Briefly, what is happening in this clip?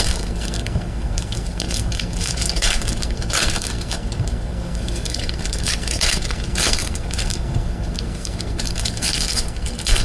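Foil packs of 2020 Panini Mosaic hobby football cards being torn open and crinkled, with irregular sharp clicks and taps as the packs and cards are handled on the table.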